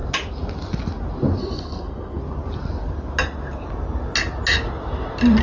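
Chopsticks and a metal spoon clinking against a ceramic bowl and scallop shells while eating: a few sharp clicks over a low steady hum.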